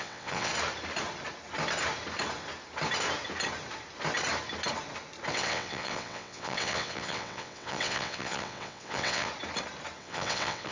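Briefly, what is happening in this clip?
Flywheel-driven bolt-forming machines making 16 mm bolts.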